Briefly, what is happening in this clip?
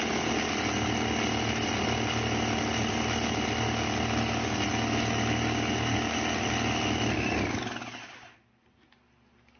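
A few knocks and clicks.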